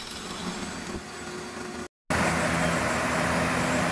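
Angle grinder with a diamond wheel grinding the fiberglass of a boat stringer, a rough rasp that drops off about a second in. After a short break, a steady machine hum with a low drone.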